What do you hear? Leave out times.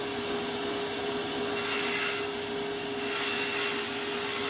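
Table saw running with a steady hum while ripping thin strips of caixeta wood.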